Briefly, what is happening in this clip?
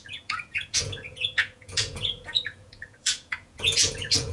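A pair of budgerigars chirping and chattering in short, irregular spells, mixed with many sharp clicks and taps.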